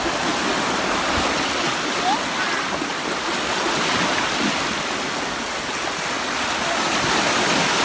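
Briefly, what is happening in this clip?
Sea surf breaking and washing through shallow water at the shoreline, a steady rush that swells louder several times as waves come in.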